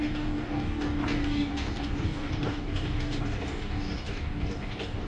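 City bus running, heard from inside the passenger cabin: a steady low rumble of engine and road noise with a constant hum and scattered small rattles and clicks.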